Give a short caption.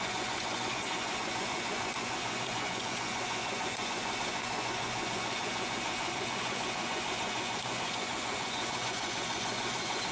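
A lighted beer-advertising motion sign running: a steady hum and whir from its motor and lamp, with a few faint ticks.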